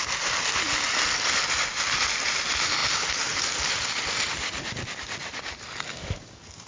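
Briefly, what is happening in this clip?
Dry leaf litter crackling and rustling as gloved hands gather and spread it over a trap set.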